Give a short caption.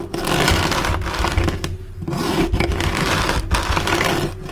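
Rolling pin crushing and grinding chunks of dyed gym chalk into powder: a dense, crunchy crackle and scrape.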